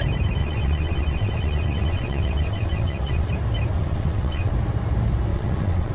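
Whistler CR93 radar detector sounding its laser alert inside a moving car: a run of rising chirps that stops just after the start, then rapid, fainter beeps that die out a bit over halfway through. Under it, the steady low rumble of the car on the road.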